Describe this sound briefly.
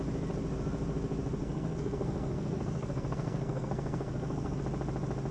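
Helicopter running steadily, a constant loud drone of engine and rotor with a fine, even flutter.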